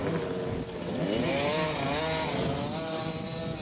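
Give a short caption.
Several small youth motocross bikes running on a dirt track, engines revving up and down as they ride past, with more than one engine heard at once.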